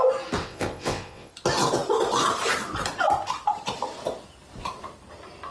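Women laughing in short bursts with hands over their mouths, reacting to the burn of an extremely hot gummy bear, with a few light clicks and rustles in between.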